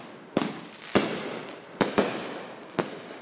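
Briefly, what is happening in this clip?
Aerial firework shells bursting overhead.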